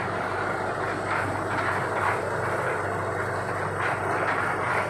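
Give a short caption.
Steady drone of machinery at a cement paver-block works, with a constant low hum, and frequent knocks and clatter of plastic moulds and concrete blocks being handled.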